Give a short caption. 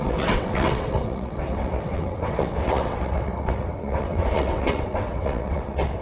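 Choshi Electric Railway railcar pulling away, its wheels clicking over the rail joints above a low rumble that fades as it recedes.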